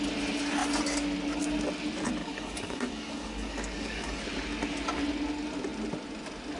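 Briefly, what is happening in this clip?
Irregular clicks and taps of plastic housing parts and wiring being handled and fitted inside an opened Makita SP6000 plunge saw.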